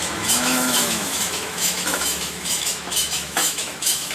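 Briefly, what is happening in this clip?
Small clicks and rattles of plastic buckles and clips as a chest-strap phone mount is handled and fitted together.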